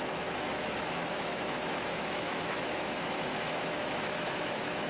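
Two-colour flexographic printing machine for plastic bag film running at a steady speed as its rollers carry the printed film web. It gives a loud, even machine noise with a few held hum tones and no knocks or changes.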